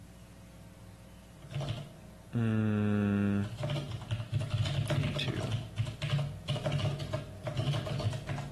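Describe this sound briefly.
Typing on a computer keyboard.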